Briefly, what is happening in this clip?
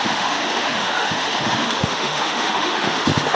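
Shallow river water rushing steadily over stones and small rapids.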